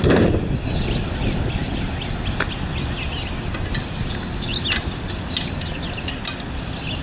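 A single heavy thump about half a second in, then scattered light metallic clinks and clicks as a hitch-mounted canoe loader's frame is handled. Birds chirp faintly in the background.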